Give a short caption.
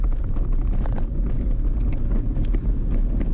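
Mountain bike ridden over a rough, leaf-covered dirt trail, heard through an action camera: steady wind rumble on the microphone with frequent rattles and knocks from the bike going over bumps.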